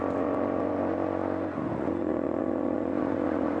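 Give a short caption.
Motorcycle engine running at road speed, a steady hum whose pitch creeps slowly upward.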